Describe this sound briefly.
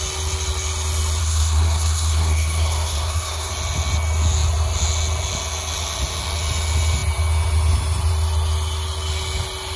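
Rupes LHR12E random orbital polisher with a small 80 mm pad running steadily on car paint, a steady motor whine over a low rumble.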